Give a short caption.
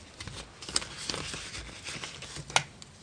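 Paper banknotes rustling and crinkling faintly as a stack of bills is handled.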